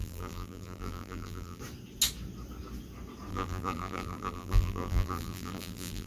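Belgian Sheepdog panting. A few low thumps come near the start and twice about four and a half seconds in, with a sharp click about halfway.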